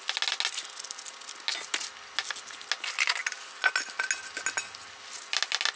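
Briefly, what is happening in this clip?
Gloved hand mixing julienned Korean radish salad in a stainless steel mesh colander: quick, dense rustling and clinking taps.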